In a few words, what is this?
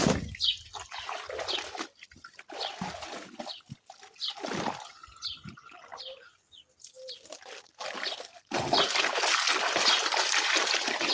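water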